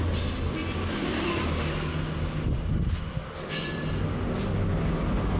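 A motor vehicle engine running steadily, a low drone.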